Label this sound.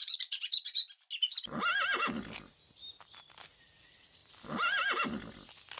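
horse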